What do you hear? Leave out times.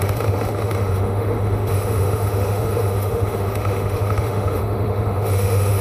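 Holbrook C8 metal lathe running under power with a steady low hum while boring out the centre of a workpiece; a faint high whine comes and goes.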